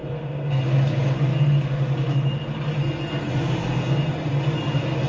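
New Iveco tractor unit's 13-litre diesel engine running steadily under load as the truck reverses up onto a low-loader trailer, a constant low drone.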